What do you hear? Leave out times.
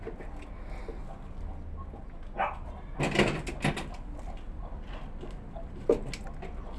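Knocks, clicks and clatter of hands and tools working on a washing machine's drain pump housing.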